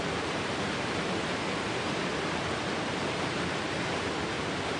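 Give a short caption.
Rocky Falls, white water cascading down stepped rock ledges.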